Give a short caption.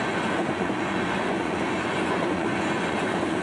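A train of loaded tank cars rolling steadily past at close range, its wheels rumbling and clacking on the rails without a break.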